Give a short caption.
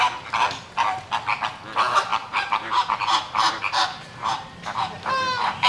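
A flock of Caribbean (American) flamingos honking and chattering.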